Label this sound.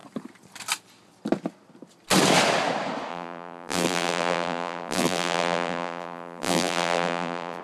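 rifle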